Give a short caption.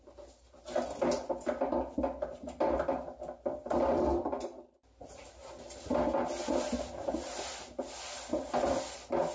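A paper towel rubbing over a small shower bench as it is wiped down, in irregular scrubbing strokes with short pauses.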